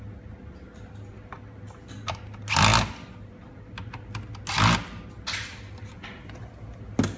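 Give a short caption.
Electric screwdriver driving screws into a metal light-fixture housing in short runs, about ten brief bursts spread out with pauses between them.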